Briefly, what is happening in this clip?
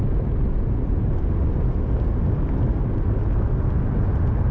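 Steady wind rumble buffeting the microphone of a camera mounted outside a moving vehicle, mixed with the vehicle's road noise on a dirt and gravel road.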